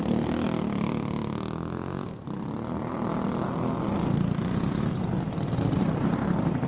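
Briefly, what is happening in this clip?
Several go-kart engines running hard around a dirt track, their buzz swelling and fading and rising and falling in pitch as karts accelerate out of turns and pass close by.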